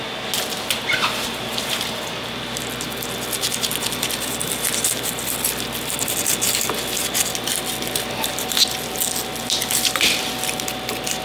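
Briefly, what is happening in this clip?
Scattered knocks and clicks of a fish and knife being handled on a cutting board over a steady kitchen hum, with a few louder sharp knocks.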